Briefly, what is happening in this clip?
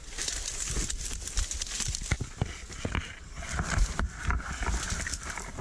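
Dry reed stems crackling, snapping and scraping close against the microphone as someone pushes through a dense reed bed on foot.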